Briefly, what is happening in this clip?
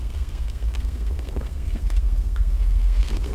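A steady low hum with a few faint soft clicks and small mouth sounds as beer is sipped from a glass.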